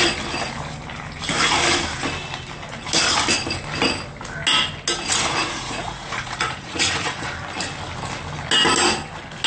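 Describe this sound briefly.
A ladle stirring a thick chicken masala in a stainless steel pot, scraping and clinking against the metal at irregular moments.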